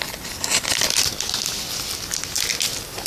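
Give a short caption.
Trading-card booster pack wrapper crinkling and tearing as it is opened by hand, in a string of irregular crackles.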